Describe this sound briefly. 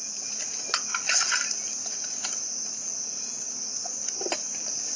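Steady, high-pitched drone of insects from the surrounding forest, with a few scattered clicks and ticks.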